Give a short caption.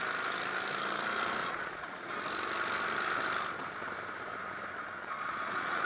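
Harley-Davidson Electra Glide's air-cooled V-twin engine running on the move, mixed with wind and road rush.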